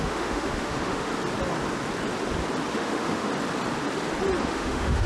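Shallow mountain stream rushing over rocks and small rapids, a steady rush of water. Near the end, wind starts buffeting the microphone with irregular low rumbles.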